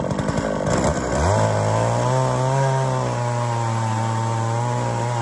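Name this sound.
chainsaw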